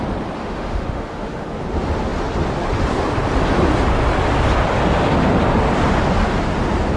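Waves washing onto a sandy beach in a steady wash that swells in the middle, with wind buffeting the microphone in a low rumble.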